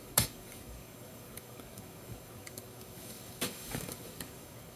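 A few sharp clicks and light taps of small metal engine parts being handled on a Tamiya .18 nitro engine as an exhaust gasket is fitted over its screws. The loudest click comes about half a second in, and two more come close together about three and a half seconds in.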